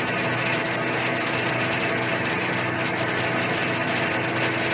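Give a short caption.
Centre lathe running at a steady speed: a constant mechanical hum with several fixed tones from the motor and spindle drive.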